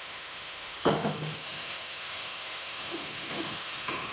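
Frying pan of chicken simmering in soy sauce and marinade, giving a steady sizzle and hiss. A sharp knock sounds about a second in, and a smaller one near the end.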